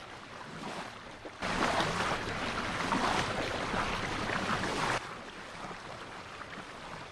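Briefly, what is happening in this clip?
Water rushing and splashing, as from a boat's bow wave pushing through the sea. It is loud.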